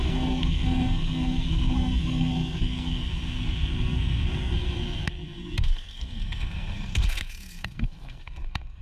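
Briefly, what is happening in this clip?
Zip-line trolley running along a steel cable with wind rushing over the microphone.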